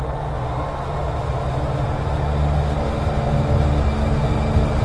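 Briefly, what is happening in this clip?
A low rumbling drone with sustained tones layered over it, swelling steadily louder.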